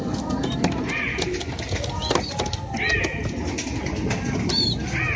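Flock of young racing pigeons: a few short, high, arched peeps over scattered clicks and taps, above a steady low background noise.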